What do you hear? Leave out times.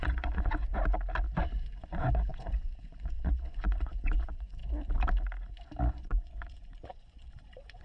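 Underwater sound of a spearfisher's camera: water rushing and sloshing past the housing over a low rumble, with many knocks and clicks as the speargun is handled.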